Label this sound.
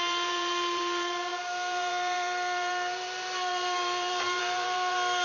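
router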